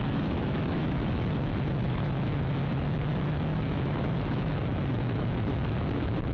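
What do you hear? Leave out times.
Offshore racing powerboat's engines running at speed, a loud steady drone heard on board with wind rushing over the microphone.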